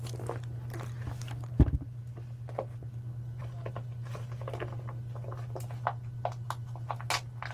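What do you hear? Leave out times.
A miniature schnauzer and a West Highland white terrier chewing and crunching pieces of dog-food donut, a scatter of sharp bites and mouth clicks.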